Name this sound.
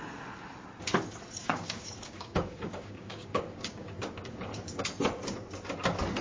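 keys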